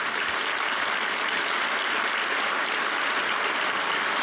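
Audience applauding, a crowd clapping steadily.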